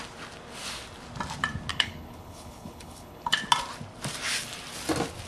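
Light kitchen clatter: a few short clinks and knocks of kitchenware, in two small clusters about one and a half and three and a half seconds in, with a couple of softer knocks near the end.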